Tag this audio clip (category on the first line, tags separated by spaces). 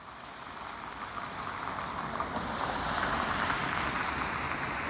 Soundscapes > Urban
vehicle car traffic